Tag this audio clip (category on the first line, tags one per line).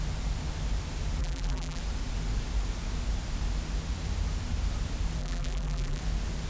Soundscapes > Nature
phenological-recording
raspberry-pi
weather-data
soundscape
natural-soundscape
modified-soundscape
Dendrophone
alice-holt-forest
field-recording
sound-installation
data-to-sound
nature
artistic-intervention